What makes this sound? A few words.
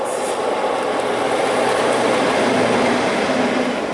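diesel locomotive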